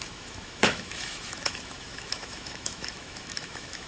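Scattered light ticks and rustles as a cat wand toy with a feathered lure on a string is waved about, with one sharp tap a little under a second in.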